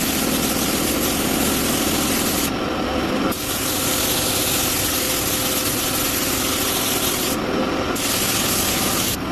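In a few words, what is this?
spray gun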